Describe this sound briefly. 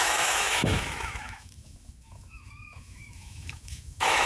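Battery-powered Saker 4-inch mini chainsaw running in two short bursts, cutting through small branches, with a quiet pause between them.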